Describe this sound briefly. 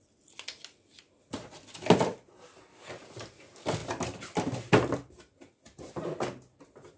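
Hard plastic steam-mop attachments being handled and set down.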